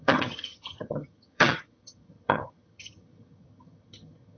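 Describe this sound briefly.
Ingredients and utensils being handled while cooking: about seven short, squishy rustles and light knocks.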